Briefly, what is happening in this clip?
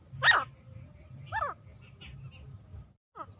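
Female grey francolin calling.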